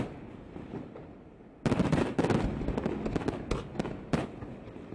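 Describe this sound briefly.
Aerial fireworks shells bursting in a dense, rapid barrage of sharp bangs and crackles.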